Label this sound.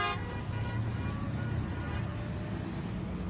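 car horn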